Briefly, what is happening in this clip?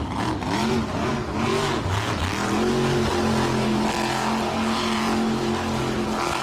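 Monster truck engine revving hard.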